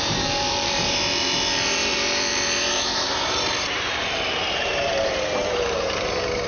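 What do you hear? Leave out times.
Abrasive cut-off saw (chop saw) cutting metal: a steady high grinding hiss over the motor's whine.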